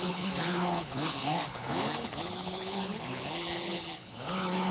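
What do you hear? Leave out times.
Kids' 50cc two-stroke motocross bikes racing, their engines revving up and down so the pitch rises, holds and drops again and again.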